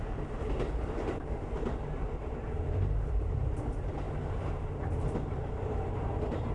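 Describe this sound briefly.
Diesel railcar running along the line, heard from inside the car.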